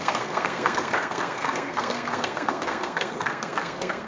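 A small group of people clapping, a dense run of irregular claps in a hall.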